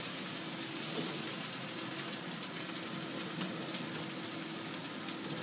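Egg noodle cake frying in oil in a wok, a steady sizzling hiss. A single sharp knock comes right at the start, as the wok is handled on the hob.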